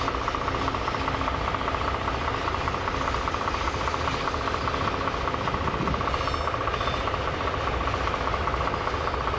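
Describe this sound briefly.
Large diesel locomotive engine idling close by, a steady loud running with a constant hum and rapid even pulsing.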